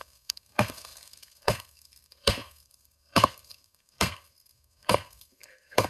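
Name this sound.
digging tool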